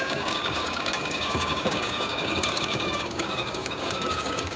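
Battery-powered ride-on toy BMW i8 driving on a concrete sidewalk: its electric motors and gearboxes whine steadily over the rumble and clatter of hard plastic wheels, with a towed plastic tricycle rolling behind.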